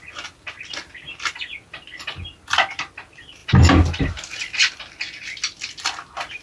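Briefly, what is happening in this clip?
Sticky tape being picked at and peeled off packaging by hand: faint crinkling, small ticks and scratches.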